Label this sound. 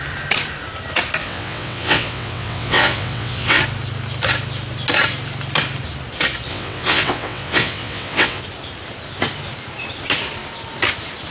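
chopping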